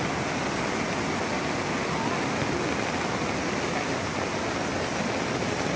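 Steady rushing of muddy floodwater from a river in spate after a cloudburst.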